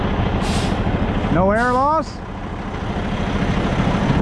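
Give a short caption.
Semi-truck diesel engine idling steadily while air is put to the trailer's brake lines, with several short air hisses.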